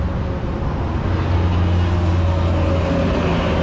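Steady road-traffic rumble from a highway, with one vehicle's engine drone growing louder about one and a half seconds in and easing off near the end.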